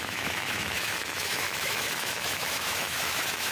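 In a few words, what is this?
rain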